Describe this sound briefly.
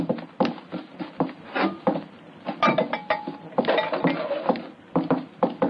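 Kitchen clatter: crockery, pots and cutlery clinking and knocking as they are handled, in an irregular string of short knocks with a few brief scrapes.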